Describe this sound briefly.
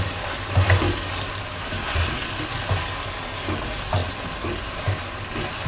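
Broccoli and potatoes sizzling in hot oil in a stainless steel pot as they are stirred with a wooden spoon, which knocks against the pot now and then.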